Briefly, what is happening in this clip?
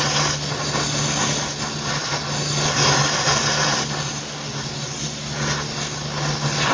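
Oxy-fuel torch flame hissing steadily as it heats the heads of exhaust manifold bolts to break their factory thread-locker loose.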